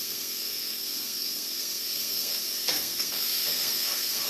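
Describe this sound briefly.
Hot oil sizzling steadily in a skillet on the stove.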